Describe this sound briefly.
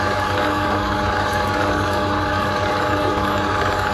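Kuvings C7000 slow juicer running, a steady motor hum with juice churning in the chamber as it presses the produce.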